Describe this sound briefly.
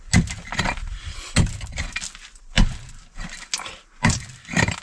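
A short-handled pick chopping into stony earth.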